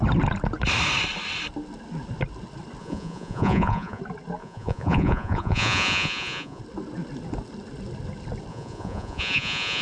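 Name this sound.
scuba breathing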